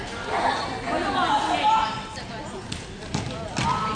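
Voices calling out in an echoing sports hall, with a couple of sharp knocks near the end from a basketball bouncing on the wooden court.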